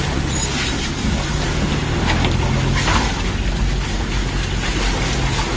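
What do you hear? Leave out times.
Land Rover Freelander driving off road: the engine runs steadily under load, with wind and rumble from the rough ground.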